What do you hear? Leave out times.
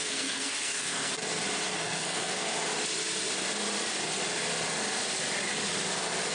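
Belt grinder grinding away the steel canister that has stuck to a forge-welded billet: a steady, even hiss of abrasive belt on steel.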